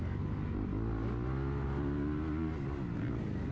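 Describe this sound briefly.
Motocross bike engine heard from on board, revving up and dropping back over and over as the throttle opens and closes through the corners and gear changes of a dirt track.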